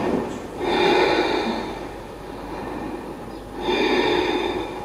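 A woman breathing slowly and audibly: two faint breaths, each about a second long, about three seconds apart.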